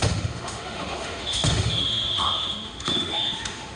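A few dull ball thuds on the hard court. A whistle blown in one long, steady blast lasting about two seconds, starting about one and a half seconds in, signals the start of the dodgeball round.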